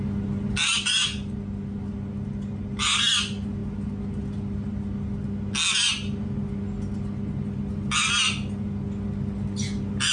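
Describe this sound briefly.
Indian ringneck parakeet screaming.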